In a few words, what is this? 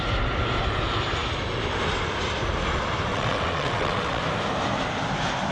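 jet airliner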